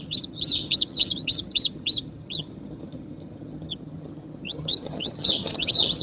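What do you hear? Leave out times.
Newly hatched chicken chicks peeping.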